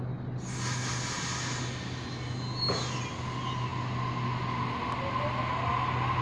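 Sydney Trains Waratah Series 2 B-set electric double-deck train pulling away from the platform. Its running noise carries whining tones that climb slowly as it gathers speed. Two short sharp knocks come near the start and about two and a half seconds in.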